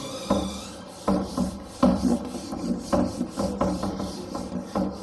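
Whiteboard duster rubbing back and forth across a whiteboard in quick, repeated scrubbing strokes, about two to three a second, as writing is wiped off.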